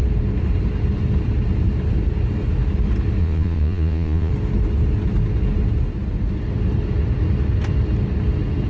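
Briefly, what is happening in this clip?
Cabin sound of an Airbus A321-231 taxiing, heard from inside the cabin: its IAE V2500 engines turning at taxi power and the airframe rolling, giving a steady low rumble with a constant hum.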